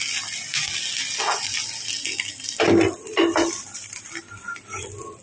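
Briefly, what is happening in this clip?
A wooden spatula scrapes under an omelette in a nonstick frying pan while the oil still sizzles faintly and dies away.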